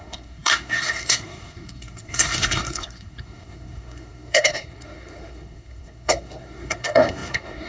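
Canned fruit cocktail in syrup poured from a tin can into a stainless steel mixing bowl: sharp metal clinks of the can against the bowl, a wet splash of fruit and syrup about two seconds in, then a few more clinks near the end.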